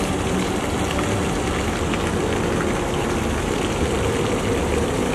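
Steady, even background noise with no distinct events, like room or outdoor ambience.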